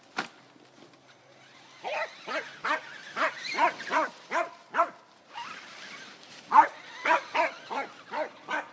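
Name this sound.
dog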